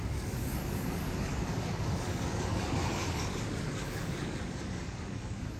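Steady rolling noise of steel wheels on rail as loaded double-stack intermodal well cars pass close by, loud and continuous, swelling slightly midway and easing a little near the end.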